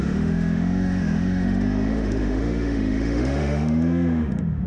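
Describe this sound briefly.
Honda CRF dirt bike's single-cylinder four-stroke engine running under way, the revs changing with the throttle.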